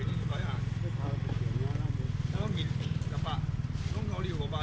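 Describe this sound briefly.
Voices talking and calling around a busy seafood market stall over a steady low hum.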